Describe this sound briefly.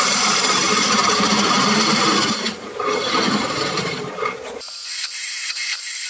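A gouge cutting into a monkeypod bowl spinning on a wood lathe, a steady scraping hiss of the cut.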